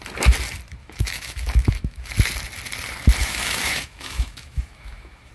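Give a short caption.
Clear plastic packaging bags crinkling and rustling as packed clothes are handled and pulled out, with a couple of short thumps.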